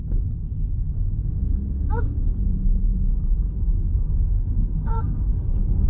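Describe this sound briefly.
Steady low road and engine rumble heard from inside the cabin of a car driving along a street, with no sharp events standing out.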